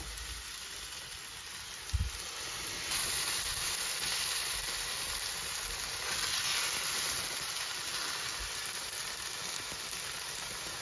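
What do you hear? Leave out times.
Chive pancake batter sizzling steadily in hot ghee in a frying pan as it is ladled in and spread with a metal ladle.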